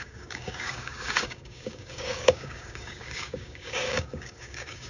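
Bone folder rubbing along the creased score lines of cardstock, burnishing the folds: soft scraping strokes with a couple of sharp taps, one at the start and one about halfway through.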